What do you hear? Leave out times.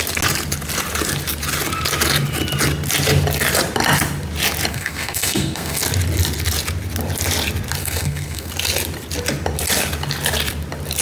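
Foamy white slime being squeezed and kneaded by hand in a glass bowl: irregular crackling and popping, with a few louder pops among them.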